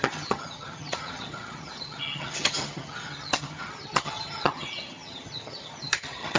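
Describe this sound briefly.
Large butcher's knife chopping goat meat against a wooden chopping block.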